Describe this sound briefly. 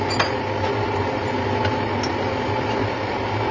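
Metal lathe running steadily, spinning a motorcycle cylinder block in its chuck while the cylinder bore is machined.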